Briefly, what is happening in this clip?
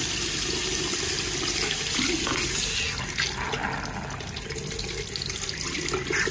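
Salon shampoo-basin hand shower spraying water through wet hair and into the basin.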